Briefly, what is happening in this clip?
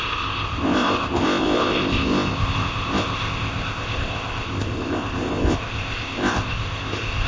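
2001 Suzuki RM250's single-cylinder two-stroke engine revving up and down as the dirt bike is ridden hard over a rough, whooped-out trail, with a few knocks from the bike hitting bumps.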